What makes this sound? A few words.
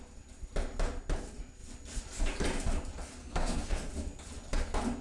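punching bag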